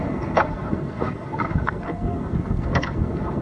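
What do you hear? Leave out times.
Wind rumbling steadily on the microphone of a camera on a dinghy's bow, with choppy water slapping against the hull in irregular sharp knocks.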